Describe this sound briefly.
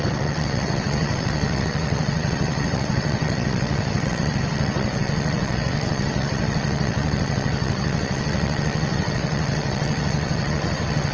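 John Deere 317 garden tractor's Kohler twin-cylinder engine idling steadily, held at idle because its throttle isn't working. A few faint clicks sound over it.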